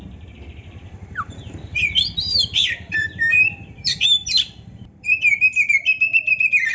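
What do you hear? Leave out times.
Oriental magpie-robin singing.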